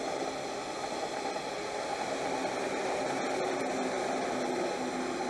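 Passenger trains running past close by, a steady rushing rumble of wheels on the rails.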